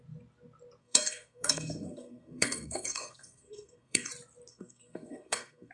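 Metal fork clinking and scraping against a ceramic plate while twirling spaghetti, about six sharp clinks, with wet chewing sounds between them.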